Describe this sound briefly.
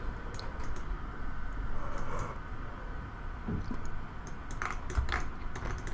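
Computer keyboard keystrokes and clicks in irregular clusters.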